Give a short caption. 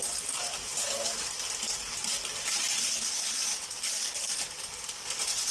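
Rice flour pouring from a plastic packet into a steel bowl, the packet crinkling as it is shaken, in irregular hissing spurts.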